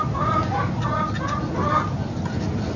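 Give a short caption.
Backyard chicken clucking.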